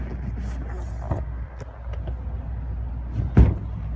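Boat sun-pad hatch being handled: faint handling noise, then one loud thump a little over three and a half seconds in.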